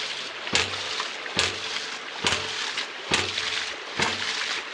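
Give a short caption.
Sanan AS4 hydraulic ram pump running.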